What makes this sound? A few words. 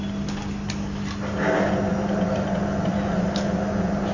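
cooking pan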